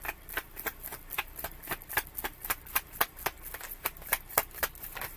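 Tarot deck being shuffled by hand: a steady run of quick card clicks and snaps, about five a second.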